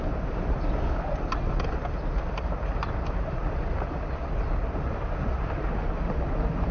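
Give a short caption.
Steady running noise of a car being driven: a low rumble of engine and tyres on the road.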